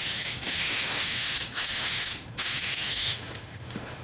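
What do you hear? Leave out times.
Aerosol can of 3M Super 77 spray adhesive hissing as it coats carpet and the inside of a steel cabinet door.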